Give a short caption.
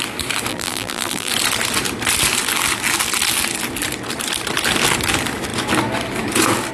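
Plastic and foil packaging crinkling and rustling as a part is handled out of its cardboard box.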